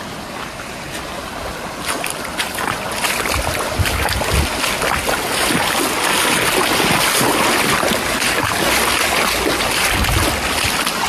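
Hiking boots splashing step after step through shallow water running over a dirt trail. The splashing starts about one and a half seconds in as a quick, uneven run of wet slaps and sloshes.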